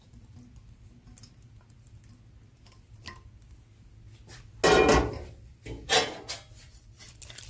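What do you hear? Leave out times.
Metal utensils knocking and scraping against a stainless steel pan and bowl as thick spiced lemon-pickle masala is scooped out onto cut lemon pieces. There are a few sharp clanks.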